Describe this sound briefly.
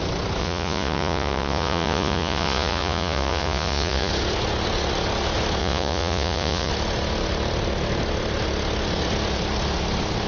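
Racing kart engine heard on board, running hard at high revs throughout. Its pitch dips and climbs again a few times with the throttle through the corners.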